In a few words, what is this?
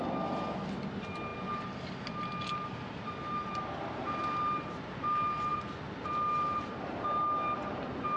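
backup alarm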